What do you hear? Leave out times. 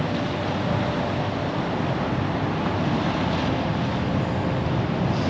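Steady low rushing of sea swell washing over a rocky shore, an even noise without breaks.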